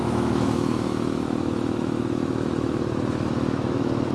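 Vehicle engine running steadily at an even pitch, heard from on board while travelling.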